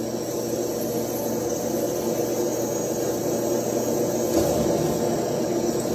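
Steady background hiss and room tone, slowly growing a little louder.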